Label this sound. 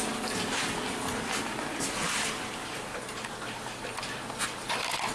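clock chime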